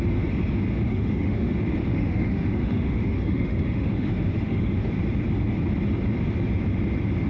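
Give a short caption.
Steady cabin roar of a Boeing 737-800 on approach with its flaps extended: the CFM56 engines and the rush of air over the airframe make an even, low noise.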